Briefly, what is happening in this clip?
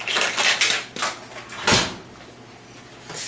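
An egg being knocked against the rim of a small metal measuring cup as a child tries to crack it: two sharp knocks.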